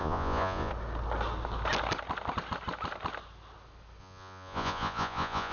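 Airsoft gun fire: two bursts of rapid, sharp clicking shots at about seven a second, after a couple of seconds of rustling movement.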